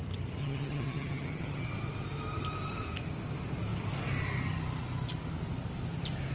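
A motor vehicle engine running close by amid street traffic, a steady low hum that grows a little louder near the end, with a few faint clicks.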